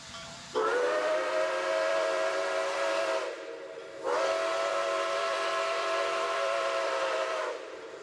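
Steam locomotive whistle blowing two long blasts, each a full multi-pitched tone that bends up slightly as it opens, with a short gap between them, over a steady steam hiss.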